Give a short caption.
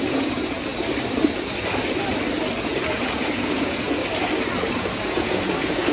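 Steady running water of a hot spring's small cascades and pools.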